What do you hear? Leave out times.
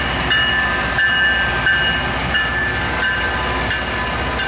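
Loram rail grinder train passing while grinding the rail: its engines rumble under a steady metallic whine of the grinding stones on the rail, made up of several high tones. The sound grows louder as the train draws near.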